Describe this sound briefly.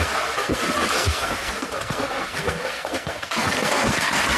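Water splashing and churning as people swim through a pool.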